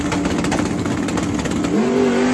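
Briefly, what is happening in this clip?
Turbocharged LS-based V8 in a Chevy Colorado drag truck running loud on the starting line.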